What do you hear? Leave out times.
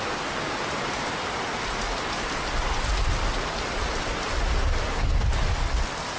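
Steady rain hissing throughout.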